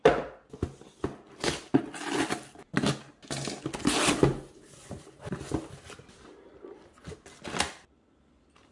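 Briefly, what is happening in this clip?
Unpacking noises: a cardboard box and plastic and paper packaging being handled, crinkling and tearing in irregular bursts with short pauses.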